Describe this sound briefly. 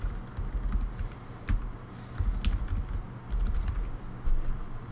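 Typing on a computer keyboard: bursts of key clicks and soft key thumps, broken by short pauses.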